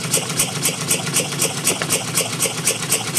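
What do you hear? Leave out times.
Small double-acting oscillating-cylinder model steam engine running on compressed air.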